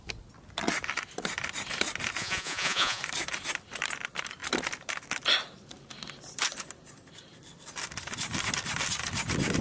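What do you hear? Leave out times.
Hand pole saw cutting through a dead red oak branch overhead.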